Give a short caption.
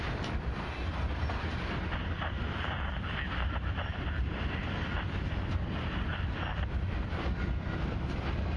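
Cars of a CP Expressway intermodal train, highway trailers on low flat cars, rolling past: a steady rumble of steel wheels on rail with scattered clicks.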